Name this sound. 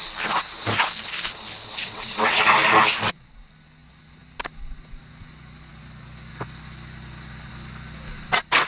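shovel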